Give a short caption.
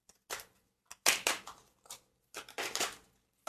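A deck of cards being shuffled by hand to draw a card: quick, irregular papery slaps and riffles.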